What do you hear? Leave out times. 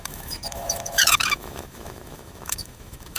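Aluminium foil crinkling in a few short bursts as it is twisted and handled.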